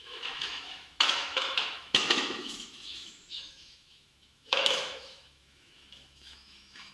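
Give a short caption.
Plastic training cones and a hockey stick clattering and scraping on a tiled floor as the cones are handled and set down. There are a few short scrapes and knocks.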